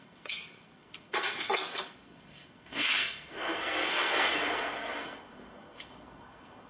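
Metal clinks and knocks as the lathe's carriage and tooling are handled and moved into position, with a brief scraping rush about two and a half seconds in that fades over the next two seconds.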